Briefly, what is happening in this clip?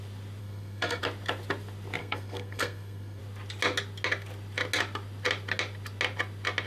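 Small sharp clicks and ticks of a screwdriver turning screws and metal parts knocking inside a PC case, coming in bursts.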